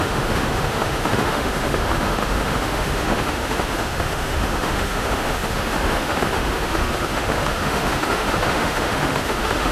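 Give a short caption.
Rain falling steadily, a dense even hiss of drops striking the ground and surfaces.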